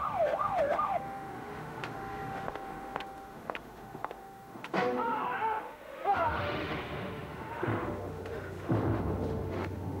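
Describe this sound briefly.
Police siren in a fast yelp.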